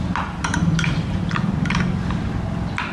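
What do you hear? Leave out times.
Metal spoon stirring a chili sauce in a small glass bowl, clinking lightly and irregularly against the glass.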